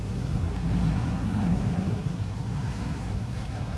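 Low, steady rumbling noise that swells a little around the middle.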